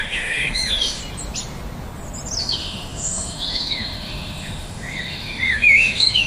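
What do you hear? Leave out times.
Several songbirds singing and calling throughout, in overlapping short chirps, trills and quick rising and falling notes, over faint low background noise.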